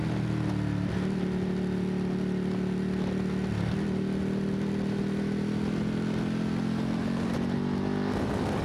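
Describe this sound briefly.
Sportbike engine running hard on a racetrack, its revs climbing and dropping several times through the lap, with wind rushing over the microphone.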